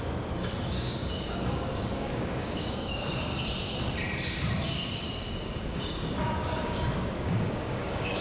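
Basketballs bouncing on a hardwood gym court, with many short high squeaks from shoes on the floor, ringing in a large hall.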